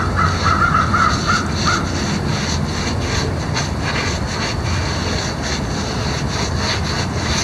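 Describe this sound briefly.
Paintbrush scrubbing thick deck-resurfacing coating into weathered wood deck boards in short, repeated bristly strokes.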